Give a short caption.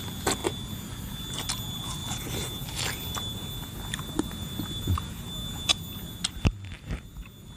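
Watermelon being bitten and chewed: scattered short wet crunches and slurps from juicy slices eaten off the rind.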